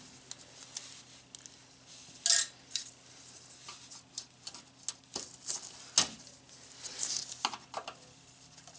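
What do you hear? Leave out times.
Irregular clicks, knocks and small clinks of a hand tool and plastic fasteners being worked loose under a 2003 Honda Civic's front bumper cover.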